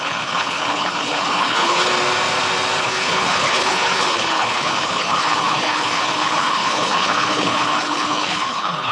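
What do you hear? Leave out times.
Electric mixer grinder running, blending dates and milk into a paste.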